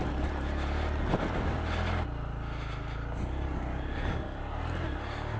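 Honda Grom's 125cc single-cylinder engine running as the bike rides over a rocky dirt trail, easing off about two seconds in and picking up again near the end.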